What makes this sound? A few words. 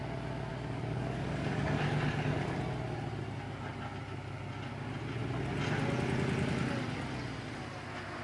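car engine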